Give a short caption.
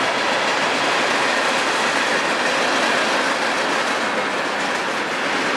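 Freight cars of a passing train, tank cars and covered hoppers, rolling steadily along the rails with a continuous rumble and wheel clickety-clack.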